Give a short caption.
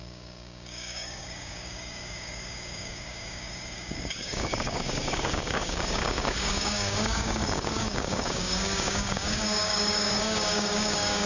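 DJI Phantom quadcopter's electric motors and propellers, heard from the drone itself.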